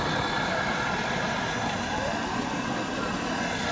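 Steady, even noise of the stove burner under a large frying wok, with faint crowd chatter.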